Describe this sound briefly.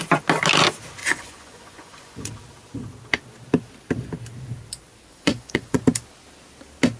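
Wooden rubber stamp dabbed onto a black Memento ink pad in short runs of quick light taps, inking it before stamping.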